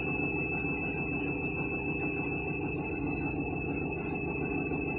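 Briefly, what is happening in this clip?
Candy front-loading washing machine on its 400 RPM delicate spin: the drum turning with a steady motor hum that holds even throughout.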